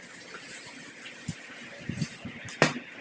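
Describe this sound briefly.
Floor squeegee being pushed across a wet tiled floor: faint swishing and scattered knocks.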